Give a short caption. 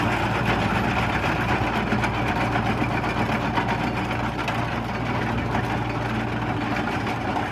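Komatsu PC60-8 excavator's 3.2-litre four-cylinder diesel running steadily as the machine is driven about.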